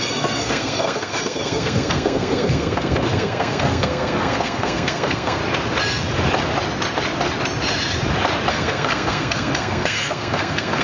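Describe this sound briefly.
Freight train wagons rolling past, with steady rolling noise and clacking of wheels on the rails.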